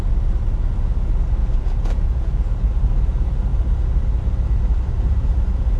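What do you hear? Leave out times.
A Tecnam P92's Rotax 912 flat-four engine and propeller run at low taxi power, heard from a microphone under a headset earcup as a steady low drone.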